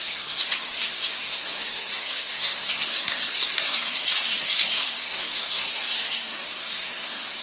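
Liquid poured from a glass into a hot wok of oil and spices, boiling up with a dense, crackling sizzle of bursting bubbles. Loudest at the start, then steady, easing a little toward the end.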